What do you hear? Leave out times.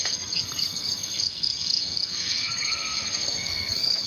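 A steady insect chorus trilling in a rapid pulsing rhythm, with short bird chirps and calls scattered over it.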